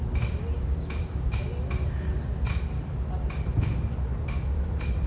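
Light metallic clinks in a steady rhythm, a little more than one a second, each ringing briefly, over a steady low rumble. A louder knock comes near the end.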